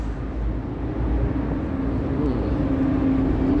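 A motor's steady, even-pitched hum, faint at first and growing gradually louder through the second half, over a low outdoor rumble.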